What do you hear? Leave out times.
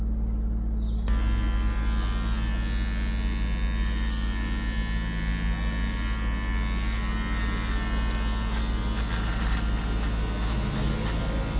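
Electric hair clippers running with a steady buzz.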